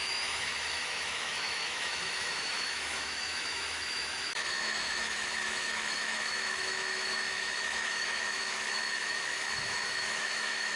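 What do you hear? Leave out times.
Sawmill machinery running steadily.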